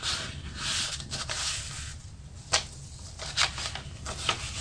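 Soft rustling and brushing of paper pages being turned and handled in a handmade junk journal, with one sharp tap a little under three seconds in.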